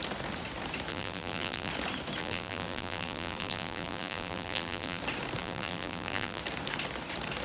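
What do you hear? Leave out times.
Steady rain falling, an even hiss dotted with many separate raindrops ticking.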